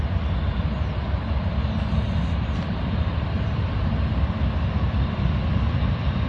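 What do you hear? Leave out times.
Two Norfolk Southern diesel freight locomotives approaching at low speed, their engines making a steady low rumble that grows gradually louder as they draw near.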